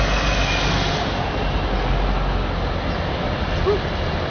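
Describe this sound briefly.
Steady noise of highway traffic passing below: engines and tyres of cars, motorcycles and buses.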